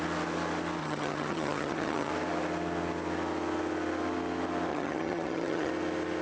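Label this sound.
model aircraft motor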